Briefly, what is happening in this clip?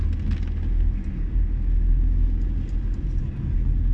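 Inside a Toyota Innova driving on a rain-soaked road: a steady low rumble of engine and tyres on wet tarmac, with short hissing swishes now and then.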